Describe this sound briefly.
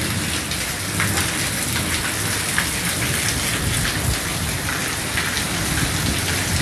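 Heavy rain pouring steadily onto the street and surfaces.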